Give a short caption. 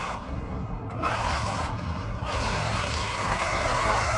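Electric 1/8-scale RC buggy (Kyosho MP9e) running on a dirt track, its motor whine faintly rising and falling as it accelerates and slows, over a steady outdoor rumble and hiss.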